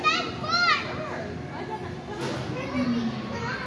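Children playing and calling out in a large indoor play hall, a steady hubbub of kids' voices, with one child's high-pitched rising and falling calls in the first second.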